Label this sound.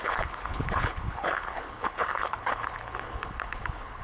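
footsteps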